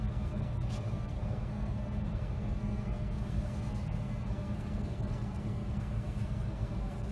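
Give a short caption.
Volvo B7RLE bus's six-cylinder diesel and ZF automatic gearbox, heard from inside the cabin, pulling under acceleration with a slowly rising whine.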